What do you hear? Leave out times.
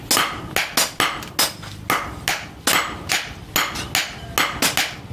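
Hand forging: hammers striking red-hot steel on an anvil, blow after blow in a steady rhythm.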